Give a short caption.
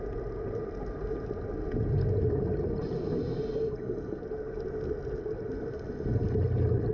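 Underwater sound of a scuba diver breathing through a regulator.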